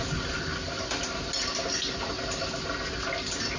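A few light clicks of a metal fork against a ceramic bowl, over a faint steady hiss and hum.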